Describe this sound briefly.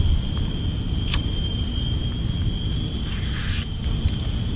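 Insects droning steadily on a few high, even tones.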